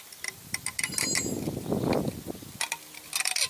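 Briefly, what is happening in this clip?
Sharp metallic clicks and scrapes of a steel bar working against a thin welded sheet-steel piece clamped in a bench vise as it is bent.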